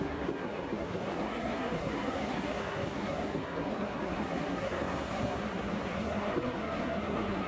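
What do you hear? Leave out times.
First Great Western High Speed Train running past on the near track: a steady rumble of coaches with scattered wheel clicks over the rail joints.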